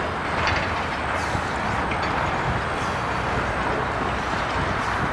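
Steady outdoor roar with a low rumble, broken by a few faint knocks.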